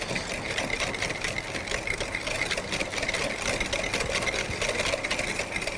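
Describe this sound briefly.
Electric mixer running steadily, beating eggs and sugar with melted butter in a bowl.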